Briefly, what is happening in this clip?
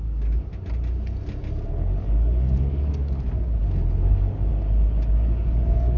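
Car heard from inside the cabin.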